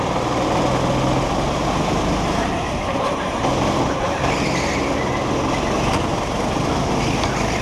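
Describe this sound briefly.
Go-kart engine running hard, heard from on board the kart, with the tyres squealing through the corners.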